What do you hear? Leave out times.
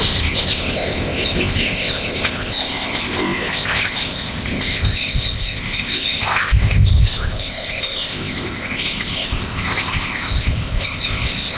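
Many small birds singing at once, a dense chorus of short high chirps and trills. A few low rumbles hit the microphone.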